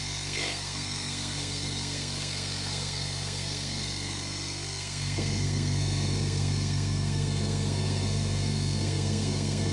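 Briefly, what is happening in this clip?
Small bench grinder fitted with a stone-polishing pad.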